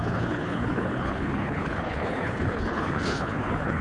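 Road traffic: car and truck engines running and tyres rolling past, a steady wash of noise with a low engine hum, plus wind on the microphone. A brief hiss about three seconds in.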